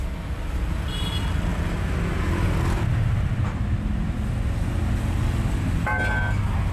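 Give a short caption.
Steady rumble of road traffic.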